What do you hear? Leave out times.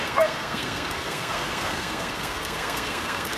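Steady outdoor hiss of seaside wind and distant surf.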